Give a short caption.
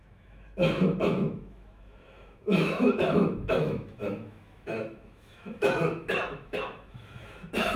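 A man coughing in fits and clearing his throat, in a run of short harsh bursts with brief pauses between them.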